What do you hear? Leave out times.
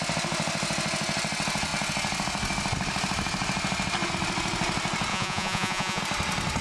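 1947 Clifford Mk1 walking tractor's single-cylinder JAP engine running hard with a rapid, even firing beat as it pulls a plough through the soil.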